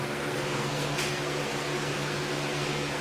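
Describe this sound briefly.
Steady hum of an electric box fan running: a constant motor drone with an even rush of air.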